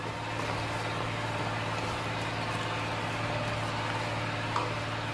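Steady low mechanical hum with an even hiss over it, like a running motor or fan, and a single light click near the end.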